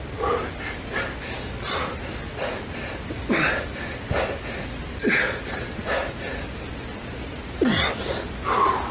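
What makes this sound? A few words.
breathing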